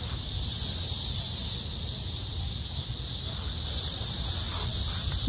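Steady high-pitched chorus of summer insects, with a low rumble underneath. A single sharp click comes near the end.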